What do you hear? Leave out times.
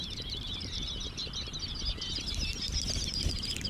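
A dense chorus of high, wavering chirping calls from a mire at night, the strange sound that is the subject of the recording.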